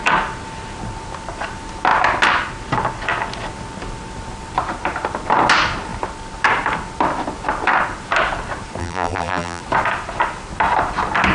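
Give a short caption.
Small geometric test blocks clicking and knocking as they are picked up and set one at a time into the slots of a Minnesota Spatial Relations Test board. The taps come quickly and irregularly, with a couple of short pauses, over a steady faint hum.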